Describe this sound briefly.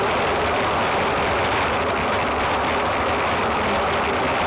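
Soapbox cart running fast downhill: a steady, loud rushing noise of wind and wheels on the road.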